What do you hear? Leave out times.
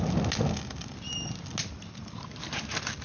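Wood fire catching in an outdoor wood-burning stove.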